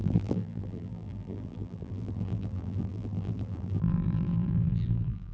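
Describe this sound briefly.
American bison bulls fighting.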